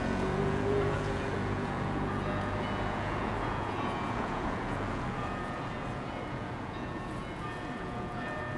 4pm Sunday afternoon, bells, people and traffic. (A little wind noise towards end)